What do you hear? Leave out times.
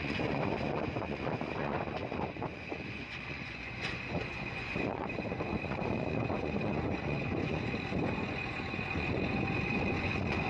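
Small Caterpillar crawler bulldozer at work pushing dirt: its diesel engine runs steadily under load while the tracks and blade clatter, with a steady high whine over it.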